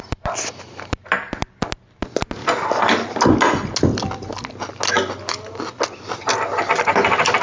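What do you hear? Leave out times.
Close-miked chewing and mouth sounds: a man biting into and chewing a soft tortilla wrap filled with steak, kimchi and mashed potato. There are many sharp wet clicks and smacks throughout.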